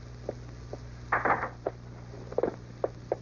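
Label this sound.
footsteps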